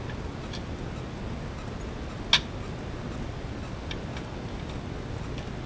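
Small clicks of tweezers and tiny watch parts, a Gruen 157's mainspring barrel and its lid, being set down on a bench mat. There is one sharp click about two seconds in and a few faint ticks around it.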